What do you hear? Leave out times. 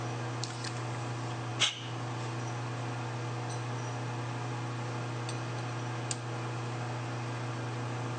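Metal lathe spindle winding down after a boring cut in a brass bushing.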